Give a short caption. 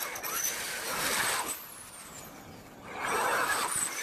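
Hand-held electric drill boring into metal. It runs in two spells.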